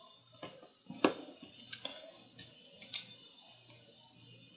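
Small metal parts of a disassembled folding knife clicking and tapping as they are handled and set down: a few separate sharp ticks, the loudest about two and a half seconds in.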